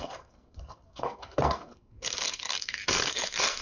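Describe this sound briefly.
Foil wrapper of a Bowman Chrome trading-card pack being torn open by hand and crinkled, in a series of short rustling tears.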